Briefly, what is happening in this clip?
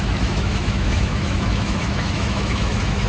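Heavy rain falling on a wet tarmac car park and its puddles: a steady, even hiss with a low rumble underneath.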